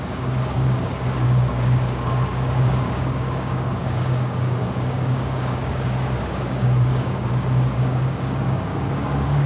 Sound effects > Vehicles
zodiac engine 2*300cv
300cv, boat, motor, water, zodiac